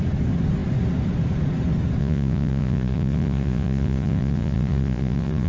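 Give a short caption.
Air conditioning running with a steady, unchanging low rumble.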